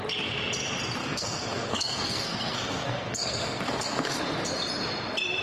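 Basketball game play: sneakers squeaking on the court floor in many short, high chirps, with a ball bouncing.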